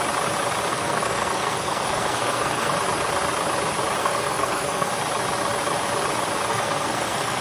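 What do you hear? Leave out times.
A few sharp clicks.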